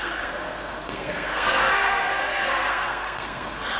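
Boxing gloves landing punches: one sharp smack about a second in and a quick pair of smacks near the end, over voices shouting in a large hall.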